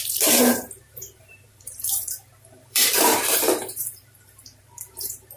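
Metal spoon scooping soft khichuri from an aluminium pot and dropping it into a serving bowl: two short scraping, splatting sounds about three seconds apart.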